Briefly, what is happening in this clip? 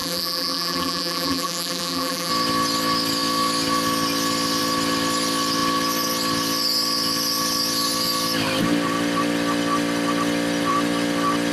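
Pressure washer's engine running steadily under a loud, high-pitched, wavering whine of the water spray.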